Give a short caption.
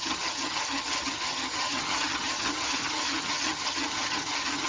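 A brush scrubbing a coin in foamy cleaning paste, fast and even.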